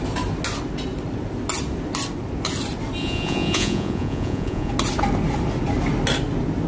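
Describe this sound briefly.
A spatula stirring a thick cream sauce in a nonstick pan.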